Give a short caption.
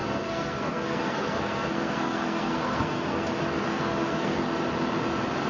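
Portable power unit for hydraulic rescue tools running steadily, with a few sharp clicks as firefighters work on the car.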